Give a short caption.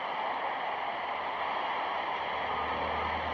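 Steady hiss and noise of an old archival soundtrack.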